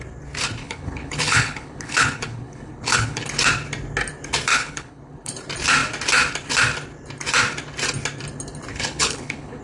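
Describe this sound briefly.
Red plastic handheld vegetable chopper with a row of blades squeezed shut again and again on strips of gourd over a steel bowl, each cut a sharp crisp click.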